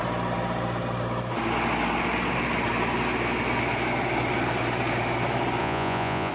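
Mahindra Arjun Novo tractor's diesel engine running steadily under load, driving a rotavator through wet paddy-field mud. The tone shifts abruptly about a second in.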